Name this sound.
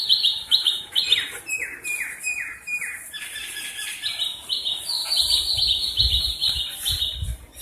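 bird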